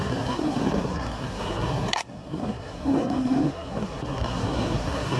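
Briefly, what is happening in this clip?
Enduro dirt bike engine heard on board as it is ridden along a trail, its note rising and falling constantly with the throttle.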